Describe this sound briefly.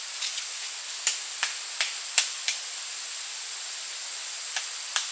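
A string of sharp, light clicks or snaps at irregular intervals, often in quick pairs.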